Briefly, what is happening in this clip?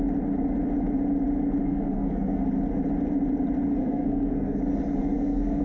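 Diver propulsion vehicle's electric motor and propeller running underwater, a steady hum.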